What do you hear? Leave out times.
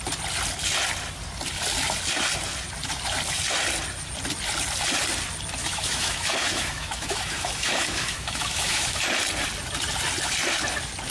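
A plastic bucket scooping water from a shallow muddy pool and flinging it out, bailing.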